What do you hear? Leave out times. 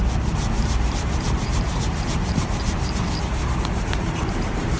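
A hand stroking a ginger tabby cat's fur close to the microphone.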